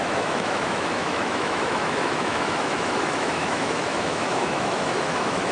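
Shallow rocky stream rushing over stones in small rapids, a steady rush of water.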